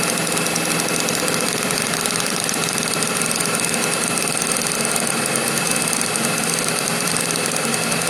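TIP TIG hot-wire welding running steadily: a continuous buzzing hiss from the arc, with the wire feed humming along under it.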